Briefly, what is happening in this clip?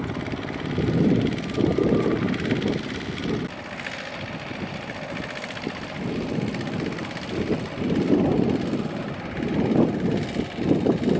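A two-wheel walking tractor's single-cylinder diesel engine running hard under heavy load, straining to drag a loaded trailer that is stuck in mud.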